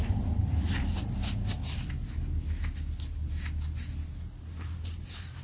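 Cloth rag rubbing and wiping a small reed valve block, a quick run of scratchy rustles and light scrapes that thin out near the end.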